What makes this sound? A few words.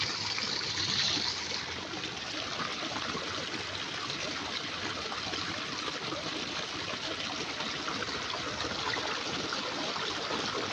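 running water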